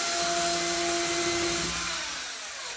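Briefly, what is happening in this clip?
Cordless drill running steadily with its long bit in the wooden bed frame overhead.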